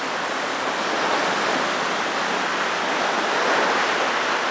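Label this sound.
ocean waves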